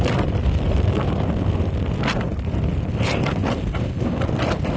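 Wind buffeting the microphone outdoors: a steady low rumble with irregular sharper crackles as gusts hit.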